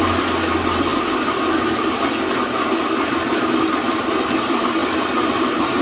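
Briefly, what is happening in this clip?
An aerosol can of heat-resistant paint hissing as it sprays a motorcycle muffler, over a steady machine-like drone.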